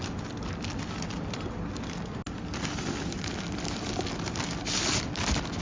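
Plastic bag of mini marshmallows crinkling as the marshmallows are poured out into a large aluminium pot, with a couple of louder rustles about five seconds in.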